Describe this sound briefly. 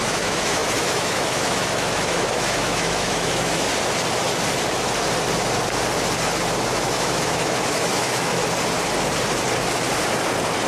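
Wind buffeting the microphone and water rushing past the hull of a fishing boat under way, with a low steady engine hum underneath.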